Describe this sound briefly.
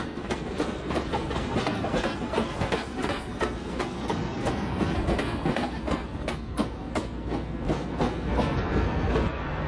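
Passenger railroad cars rolling past close by, their steel wheels clattering over the rails in a rapid, irregular stream of clicks.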